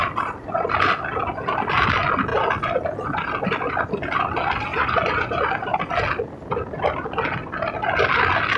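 Running noise of an Indian Railways express passenger train at speed, heard from an open coach doorway: wheels on the rails and rushing air. It swells and eases unevenly, with no clear beat.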